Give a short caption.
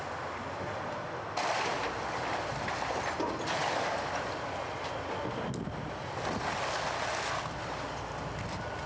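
Komatsu hydraulic excavator running as its bucket tears into the house, with wood and brick debris breaking and falling.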